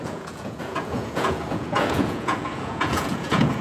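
Irregular knocks and clatters of steel rebar and a wooden formwork box being worked into place, with a low rumble near the end.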